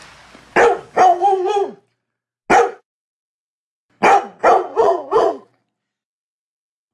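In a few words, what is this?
dog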